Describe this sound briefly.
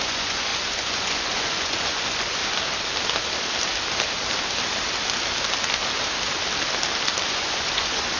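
Steady rain falling on forest leaves: a dense, even patter with individual drops ticking through it, holding the same level throughout.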